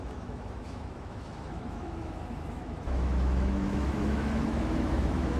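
Busy street traffic: a steady roadway hum. About three seconds in it turns sharply louder with the low engine rumble of a passing vehicle.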